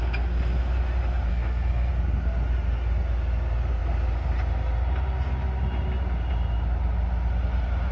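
Steady low diesel rumble of a Sumitomo hydraulic excavator working as it swings and loads sand into a dump truck.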